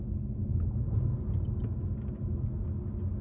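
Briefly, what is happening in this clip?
Car interior road noise at highway speed: a steady low rumble of tyres and engine heard from inside the cabin, with a few faint clicks scattered through it.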